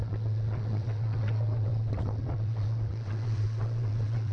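Fishing boat's engine running steadily under way, a constant low hum, with wind buffeting the microphone and the rush of water around the hull.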